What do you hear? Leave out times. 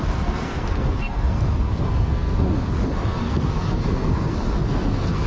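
River water rushing over shoals and riffles around a kayak, with wind buffeting the microphone.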